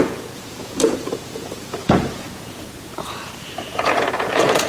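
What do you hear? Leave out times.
Small plastic toy pieces being rummaged through and handled: scattered sharp clicks and knocks.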